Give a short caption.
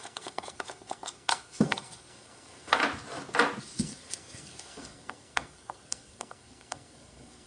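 Silicone spatula scraping and tapping against plastic pitchers and a small plastic colorant cup as colorant is stirred into soap batter: many irregular light clicks and scrapes.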